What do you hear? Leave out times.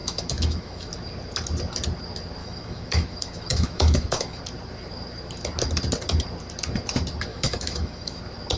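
Computer keyboard being typed on in short, irregular bursts of keystrokes, a few single keys louder than the rest.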